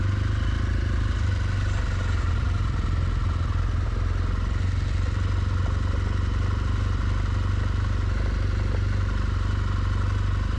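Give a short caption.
BMW R1200 GS Adventure's boxer-twin engine droning at a steady cruise, mixed with wind and road noise. The engine pitch holds level throughout.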